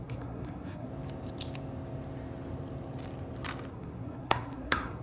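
Hands handling a plastic Blu-ray case: a few light clicks and taps, then two sharper clicks about half a second apart near the end, over a steady low hum.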